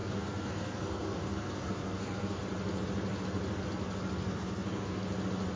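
Schaublin toolmaker's lathe running with no cut, its four-jaw chuck spinning: a steady electric-motor and spindle hum.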